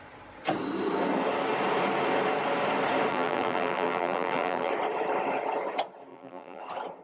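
Metal lathe started with a click about a second in. Its spindle and headstock gearing run with a steady mechanical whirr, spinning the mounted chuck back plate. Near six seconds it is switched off with a click and runs down to a stop.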